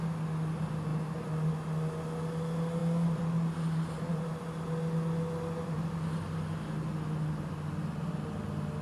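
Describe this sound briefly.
2012 Yamaha R6's inline-four engine running at a steady cruise inside a road tunnel, really loud.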